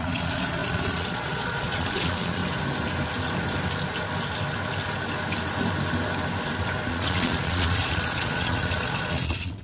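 Kitchen tap running into a stainless steel sink, the stream splashing over a scouring sponge held under it to rinse it. The tap is shut off near the end.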